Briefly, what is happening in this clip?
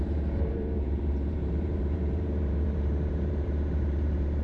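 Mini excavator's diesel engine running steadily.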